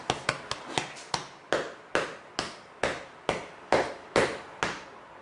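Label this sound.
sugar shaker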